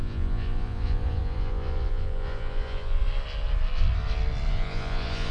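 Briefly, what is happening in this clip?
A Top Flite giant-scale P-51 Mustang RC model's engine and propeller running, the tone climbing in pitch and growing louder as the model comes in for a low pass.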